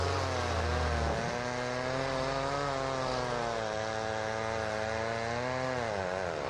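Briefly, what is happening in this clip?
John Deere tractors' diesel engines running hard under load, the pitch rising and falling again and again as the throttle is worked, while the wheels spin in deep mud trying to pull a stuck tractor free.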